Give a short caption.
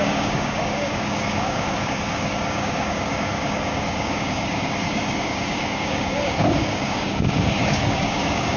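Diesel engines of heavy-duty rotator tow trucks running steadily.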